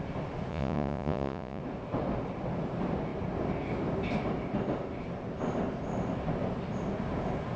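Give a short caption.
Moskva-2020 (81-775/776/777) metro train underway, heard from inside the car: a steady rumble of wheels on rail.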